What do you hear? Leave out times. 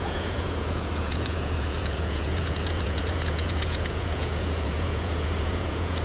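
A boat motor runs with a steady low hum as the boat moves through the water.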